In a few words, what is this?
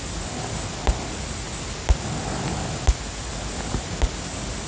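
click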